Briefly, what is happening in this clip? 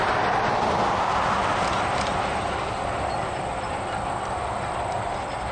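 East Broad Top #15, a 1914 Baldwin 2-8-2 Mikado steam locomotive, working a freight train past at a distance: a steady low rumble of the engine and cars.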